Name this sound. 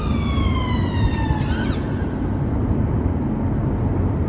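siren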